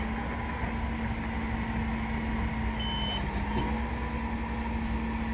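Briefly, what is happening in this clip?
Atlas Copco crawler rock-drill rig running steadily.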